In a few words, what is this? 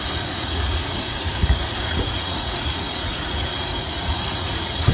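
water tap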